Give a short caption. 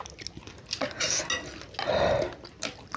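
Close-up eating sounds from two people eating spicy crab noodle soup: chewing and crunching, sucking meat from crab shells, and spoons and forks clinking against ceramic bowls.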